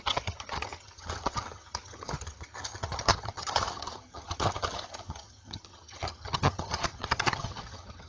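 A cardboard food box and its inner packaging being pulled and torn open by hand: irregular crinkling and tearing with many small sharp clicks, and a louder snap near the end.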